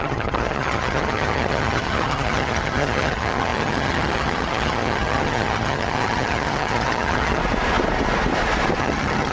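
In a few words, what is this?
car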